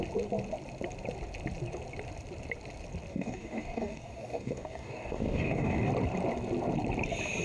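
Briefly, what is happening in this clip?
Underwater scuba breathing through a regulator: slow, uneven breaths, each inhale a hiss and each exhale a gurgling rush of bubbles.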